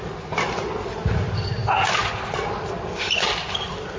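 Badminton rackets striking the shuttlecock in a rally: three sharp hits about a second and a half apart.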